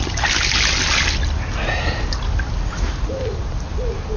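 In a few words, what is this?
animal call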